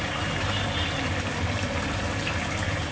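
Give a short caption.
Fish and vegetable curry simmering in an aluminium karahi over a gas burner: a steady low hum with soft bubbling and a few faint pops.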